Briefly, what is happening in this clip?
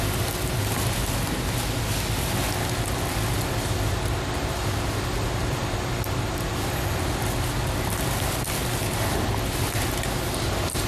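Steady low background hum of a shop, with a few faint, scattered clicks of a hand wire crimper and wires being handled while a butt connector is crimped on.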